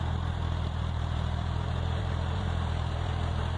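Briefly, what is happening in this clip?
Fiat 480 tractor's three-cylinder diesel engine running steadily under load while pulling a tine cultivator through ploughed soil, a steady low drone.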